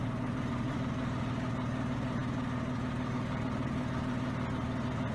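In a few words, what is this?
car engine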